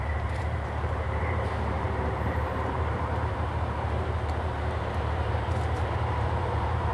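Freight train led by an EMD SD70MAC diesel-electric locomotive approaching at slow speed, its diesel engine running steadily. The sound grows slightly louder as the train draws nearer.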